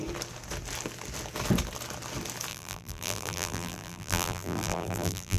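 Poly bubble mailer being torn open and handled: continuous crinkling of plastic packaging with many small crackles.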